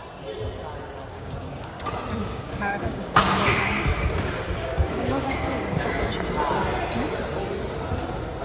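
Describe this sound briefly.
Badminton rally in a large, echoing hall: sharp cracks of rackets striking the shuttlecock and short squeaks of shoes on the court floor, with a crowd talking.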